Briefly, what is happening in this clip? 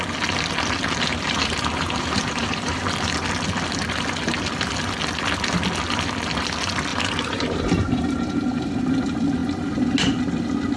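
Coconut-milk broth with crab, squash and green beans simmering in a wok, a steady bubbling sizzle as the broth is boiled down to thicken.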